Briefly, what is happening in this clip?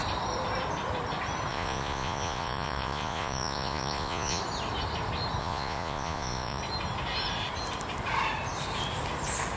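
Birds calling with short, scattered calls over a steady low outdoor rumble.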